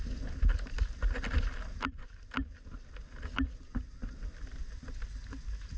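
Footsteps on the weathered wooden planks of a jetty, with three sharp knocks about two seconds in, half a second and then a second apart, over a steady low rumble.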